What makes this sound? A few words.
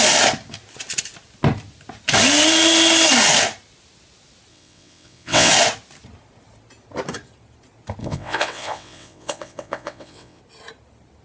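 coffee grinder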